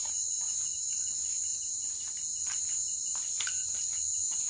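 Night chorus of crickets: a steady, unbroken high-pitched trilling, with a few faint clicks over it.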